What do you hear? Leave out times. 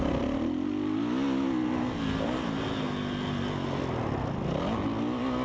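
Dirt bike engine revving up and down while riding a motocross track, its pitch rising and falling through the gears and throttle changes. Heard through a helmet-mounted GoPro in its standard closed case, close to the rider's mouth.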